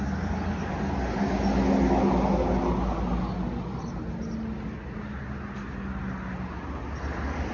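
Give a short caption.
Road traffic on a multi-lane street: motor vehicles passing.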